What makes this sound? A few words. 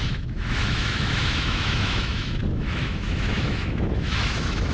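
skis on snow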